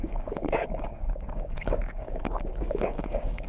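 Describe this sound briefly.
Underwater sound picked up through an action camera's waterproof housing: a steady run of irregular clicks, knocks and crackles as the diver swims along the seabed.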